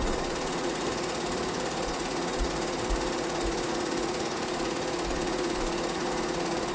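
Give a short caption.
Steady, unchanging mechanical whirring and clatter of a film projector running, the only sound on a silent game film's transfer.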